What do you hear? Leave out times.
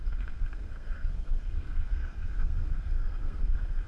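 Wind buffeting the helmet camera's microphone over the rumble and rattle of a mountain bike rolling along a gravel and dirt trail, with scattered small clicks and knocks from the rough ground.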